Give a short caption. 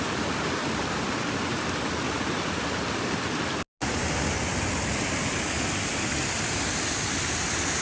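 Steady rushing water of Dudhsagar Falls pouring down the rock face.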